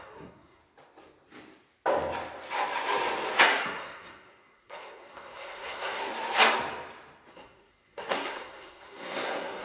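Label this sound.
plastering trowel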